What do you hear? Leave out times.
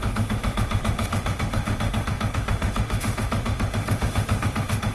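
Outrigger fishing boat's engine idling with a steady, rapid, even pulse.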